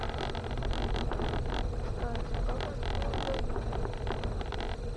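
Car driving over a broken, rutted, stony road surface, heard from inside the cabin: a steady low engine-and-tyre rumble with frequent knocks and clicks from stones and the suspension.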